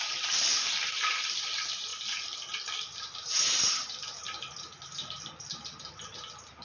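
Cumin seeds spluttering in hot oil in an aluminium kadai: a dense crackling sizzle with rapid fine pops. It flares louder twice, about a half and three and a half seconds in, and dies down toward the end. The spluttering is the sign that the oil is hot enough for the tempering.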